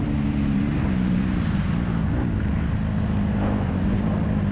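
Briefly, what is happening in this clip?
Dirt bike engine heard from on board, revving up and falling back again and again as the rider works the throttle.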